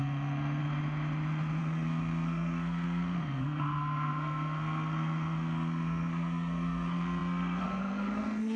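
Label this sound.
motorcycle engine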